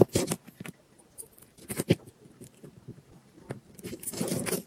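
Light clicks and clinks of small metal jewellery findings handled with needle-nose pliers while a jump ring and split key ring are fitted: a quick cluster of clicks at the start, a couple more around two seconds, and a brief scraping rustle a little past four seconds.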